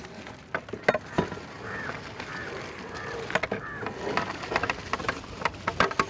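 Rice being poured slowly from a metal vessel into a large aluminium pot of boiling water, over the pot's bubbling. Metal clinks and scrapes from the vessel and ladle against the pot grow quicker and denser over the second half.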